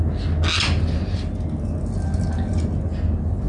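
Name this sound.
parrot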